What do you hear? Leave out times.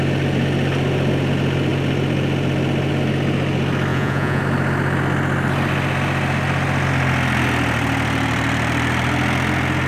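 Mahindra tractor's diesel engine running as the tractor drives.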